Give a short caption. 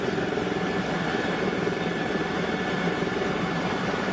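Cabin noise of a Eurocopter EC120 Colibri helicopter in flight: its Turbomeca Arrius turbine and rotors run steadily, a dense rumble with a thin, steady high whine above it.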